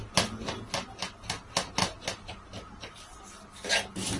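Knife blade scraping and chopping a dried firecracker powder mixture on a plastic cutting board to grind it: a quick run of short scrapes, about three or four a second, thinning out, with a sharper one about four seconds in. After that comes a steadier, lower rubbing noise.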